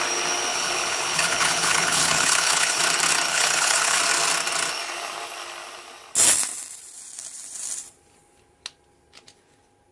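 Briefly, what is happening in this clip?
Handheld rotary tool running at high speed as its bit grinds a screwdriver notch into the metal screw of a CO2 pistol magazine.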